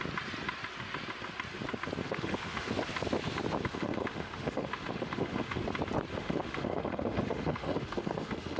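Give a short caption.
Wind buffeting the microphone of a bicycle-mounted action camera.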